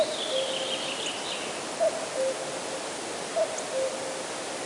cuckoo
Recorded on Zoom H4n.
кукушка, в районе реки Лая.